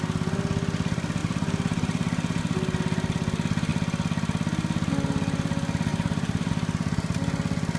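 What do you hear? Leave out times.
Small petrol engine driving a water pump, running steadily at constant speed as it pumps water out of a muddy pond.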